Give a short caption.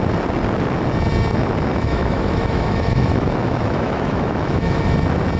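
Wind rushing over the onboard camera's microphone on a Bixler 2 foam RC plane in flight, mixed with the steady drone of its electric motor and propeller.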